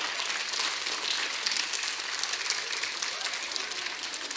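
An audience of children applauding, a dense steady clapping that eases off slightly near the end.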